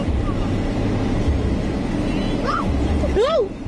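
Low steady rumble of a car heard from inside the cabin, with a short rising-and-falling call from a person's voice near the end.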